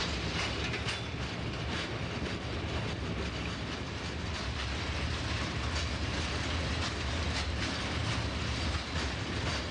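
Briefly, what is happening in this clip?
Ballast train's wagons rolling along the track, wheels clattering steadily over the rail joints.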